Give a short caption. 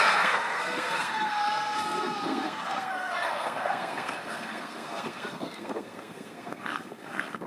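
BMW cup race cars' engines revving hard and changing gear as the cars drive past, the pitch climbing and dropping.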